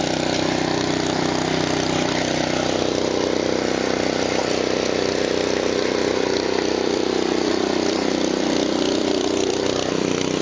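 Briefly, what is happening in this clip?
Earthquake Victory rear-tine tiller running at full throttle as its tines dig into hard ground on a first pass.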